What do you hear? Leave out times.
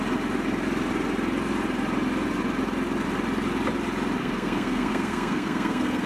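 Mini tractor's engine running at a steady speed as the tractor drives along, loud and unchanging throughout.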